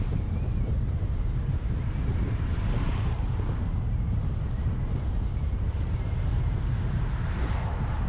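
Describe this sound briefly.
Heavy wind buffeting the microphone while riding at speed on a Stromer ST2 speed e-bike: a loud, steady low rumble.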